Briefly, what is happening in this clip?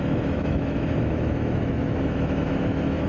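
KTM 890 Adventure R's parallel-twin engine running while the bike is ridden.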